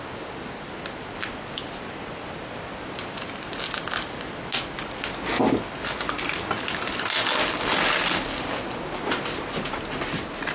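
Plastic shrink-wrap being cut open and peeled off a deck of cards: crinkling and tearing with a few sharp clicks, mostly in the second half and busiest about two-thirds of the way through.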